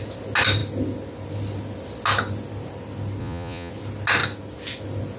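Three short, sharp clinks about two seconds apart: a spoon knocking against a glass bowl as milk is scooped and spooned over a cake. A faint steady hum runs underneath.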